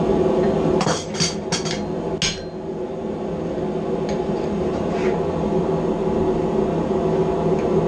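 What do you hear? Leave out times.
Hammer blows on a chisel held against hot steel on an anvil, a few sharp ringing strikes in short groups, over a steady droning hum.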